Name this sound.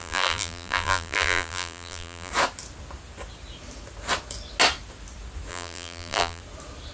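knife on tin can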